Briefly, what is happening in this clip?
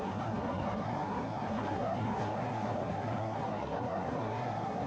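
Singapore MRT train running underground, heard inside the carriage: a steady, loud rumble of the moving train with a droning hum.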